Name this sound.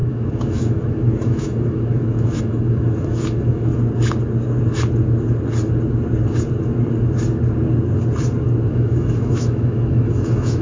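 playing cards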